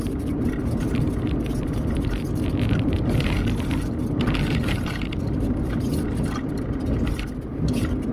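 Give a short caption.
Steady driving noise of a vehicle cruising along a highway: engine and tyre rumble with the level rising and falling a little, and a few brief knocks.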